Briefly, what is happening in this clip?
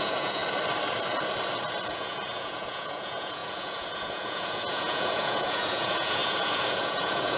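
Hand-held gas brazing torch burning with a loud, steady rushing hiss as its flame heats brazing rod onto a leaking copper suction pipe of a window air conditioner.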